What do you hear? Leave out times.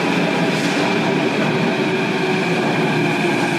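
Athens Metro Line 3 train running into the station and braking along the platform.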